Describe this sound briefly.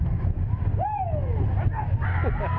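Big Thunder Mountain Railroad mine-train roller coaster running along its track with a steady low rumble, while riders let out long rising-and-falling screams and whoops over it.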